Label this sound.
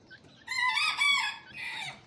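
rooster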